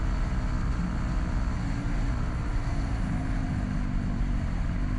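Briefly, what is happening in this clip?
Dirt bike engine under way on a trail ride, its revs rising and falling again and again as the throttle opens and closes, over a steady low rumble of wind noise on the microphone.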